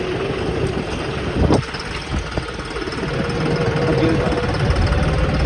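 John Deere 5405 4x4 tractor's diesel engine running steadily at low speed while the tractor is driven, with a short thump about one and a half seconds in.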